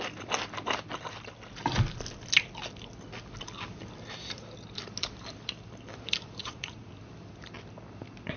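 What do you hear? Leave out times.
Close-miked chewing of a mouthful of spicy fire noodles with corn cheese and grilled Thai fermented pork sausage. It is a string of small wet clicks and smacks.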